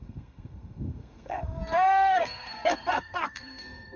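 A bicycle bell rings about two seconds in and keeps ringing, marking the second bike pulled from the canal. It comes in with a loud drawn-out vocal exclamation, after quieter handling noise of the rope and the catch.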